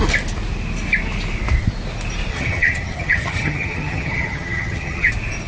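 A bird chirping: about five short, sharp chirps at irregular intervals of a second or two, over a steady low background rumble.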